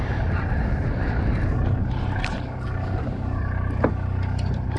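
Boat engine running steadily with a low hum, with a sharp knock about four seconds in.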